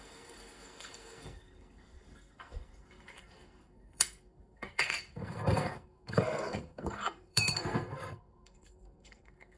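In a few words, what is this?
can opener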